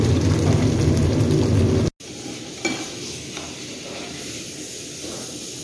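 Pizza sauce simmering in a frying pan on the stove, with a steady low rumble under it. About one and a half seconds in it cuts off abruptly to a much quieter room, with one light click a little later.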